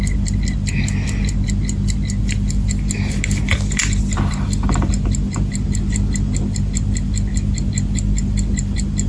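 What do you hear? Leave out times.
Antique Meiji-era shōkan pocket watch ticking, a faint, fast, even tick from its freshly cleaned and oiled movement.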